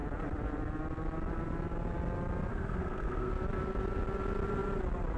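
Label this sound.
kart engine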